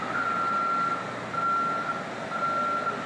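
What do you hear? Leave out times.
Construction boom lift's motion alarm beeping.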